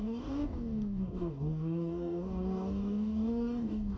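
Drift car's engine accelerating hard, heard from inside the cabin: the pitch climbs steeply, drops sharply under half a second in, dips again near a second and a half, then holds at high revs, slowly rising, before falling away near the end.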